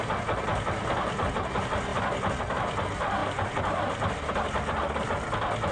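Engine of a 1958 Ford panel truck turning over on the starter with a fast, steady chugging, stopping near the end.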